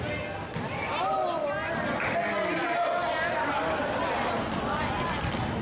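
Voices calling out over one another on a basketball court, with a basketball bouncing on the hardwood floor.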